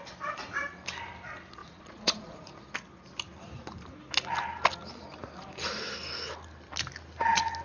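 Eating by hand: chicken curry pulled apart with the fingers and chewed, with scattered sharp clicks and wet mouth sounds. Over it a small child gives a few short, high squeals and babbles, near the start, about halfway and near the end.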